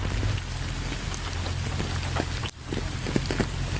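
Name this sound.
rain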